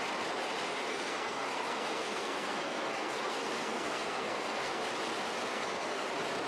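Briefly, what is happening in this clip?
R160 subway train pulling into the station.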